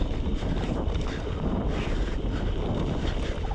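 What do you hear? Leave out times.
Wind buffeting the microphone over the rumble and rattle of gravel bike tyres rolling on a dirt road.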